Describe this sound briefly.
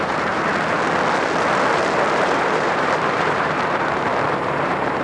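Wind rushing over the microphone of a camera on a Honda Rebel 250 motorcycle while cruising, with the bike's parallel-twin engine running steadily underneath.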